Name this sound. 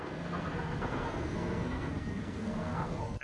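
car engine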